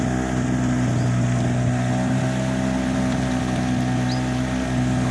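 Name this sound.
boat engine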